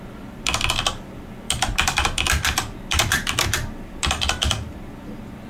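Typing on a computer keyboard: about five short bursts of quick keystrokes with brief pauses between them.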